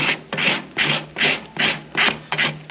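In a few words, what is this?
hoof rasp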